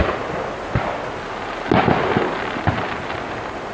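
Aerial firework shells going off in the distance: a string of about six separate bangs, the loudest a little before halfway through.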